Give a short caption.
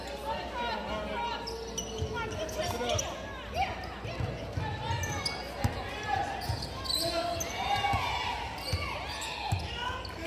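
Girls' high school basketball game on a hardwood court: the ball bouncing and players' and spectators' voices all through.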